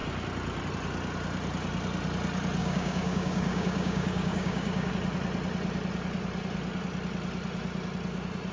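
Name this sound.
tractor engine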